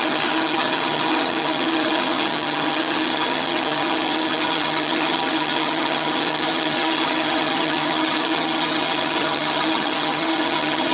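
Spray booth extraction fan running steadily with a hum, under the hiss of an airbrush spraying paint. The hiss breaks off briefly several times as the trigger is let go.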